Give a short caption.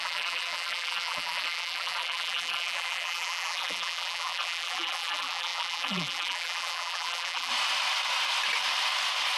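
Cauliflower and banana flower frying in hot oil in a steel karahi, with a steady sizzle. A few sharp clicks come from a spatula striking the pan as the vegetables are stirred.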